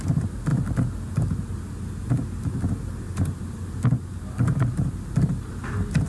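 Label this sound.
computer keyboard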